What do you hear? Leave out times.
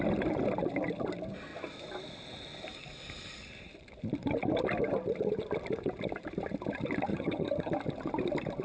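Scuba diver's exhaled air bubbling from the regulator underwater, in three long bubbling exhalations with quieter pauses for inhaling between them.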